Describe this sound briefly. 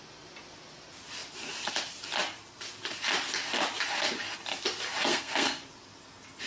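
Small cardboard box crackling and scraping as a cat pushes and squeezes itself into it.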